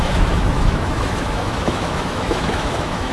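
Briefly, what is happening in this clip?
A steady, low rushing noise with no clear pitch or rhythm, and a few faint ticks.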